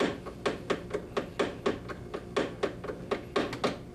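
A series of faint, uneven clicks, about three a second, from a quarter-inch nut driver threading a mounting screw into a plastic refrigerator freezer drawer glide.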